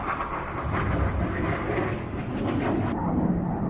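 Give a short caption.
Jet aircraft flying overhead at an air show.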